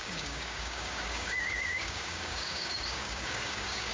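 Steady rain falling on roofs and leaves, with water running off the eaves. About halfway through, a brief warbling whistle sounds over the rain.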